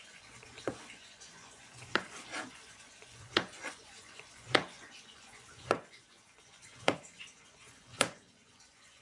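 Kitchen knife slicing through a block of tempeh and knocking on a plastic cutting board at the end of each stroke. The knocks are sharp and come about once a second, eight in all.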